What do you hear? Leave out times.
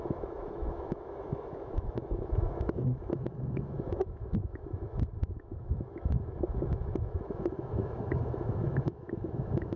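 Flowing river water heard underwater: a steady, muffled rushing and rumbling with many small clicks and knocks scattered through it.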